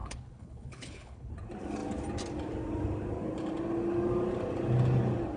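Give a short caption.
A car driving, its engine and tyre noise heard from inside the cabin.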